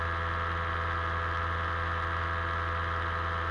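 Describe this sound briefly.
Paramotor engine and propeller running at a steady throttle in flight, an even hum whose pitch does not change.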